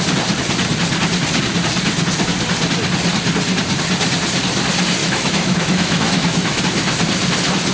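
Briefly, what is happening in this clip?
Class 52 2-10-0 steam freight locomotive 52 7596 running with its train of coaches: its steam exhaust and the wheels on the rails make a continuous dense rushing, dotted with fine beats.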